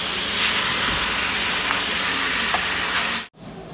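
Chicken and potatoes in soy-sauce adobo sauce sizzling in a pan while a wooden spoon stirs them. The sizzle cuts off abruptly about three and a half seconds in.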